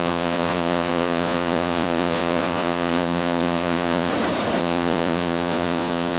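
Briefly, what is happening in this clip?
Vardhman maize sheller running steadily, a constant mechanical drone and rattle as it threshes corn and delivers the shelled kernels from its chute.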